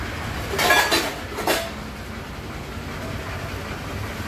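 Mobile crane's engine running with a steady low rumble while it works at the pole, with two or three short, sharp noises about one to two seconds in.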